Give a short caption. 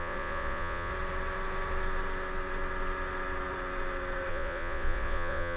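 Kundo KRD 70 dirt bike's 70cc engine with a new Stage6 exhaust, running under way.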